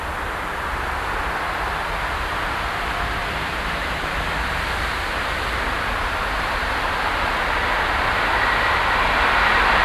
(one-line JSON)
{"title": "cologne, gladbacherstrasse, an bahnstrecke", "date": "2008-09-18 12:52:00", "description": "vorbeifahrt von Güterzug und S-Bahn nachmittags\nsoundmap nrw - social ambiences - sound in public spaces - in & outdoor nearfield recordings", "latitude": "50.95", "longitude": "6.94", "altitude": "48", "timezone": "Europe/Berlin"}